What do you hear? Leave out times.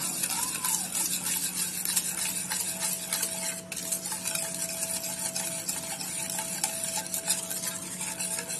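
Wire balloon whisk beating fresh cream and powdered sugar in a bowl.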